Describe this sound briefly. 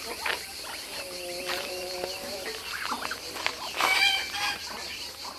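Muscovy ducklings and goslings peeping in many short, high chirps, with a few lower honking calls from young domestic geese.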